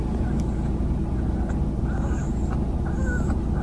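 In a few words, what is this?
air conditioner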